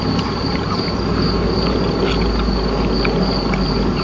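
A steady high-pitched insect trill over a low steady rumble, with a few faint clicks of chewing as people eat.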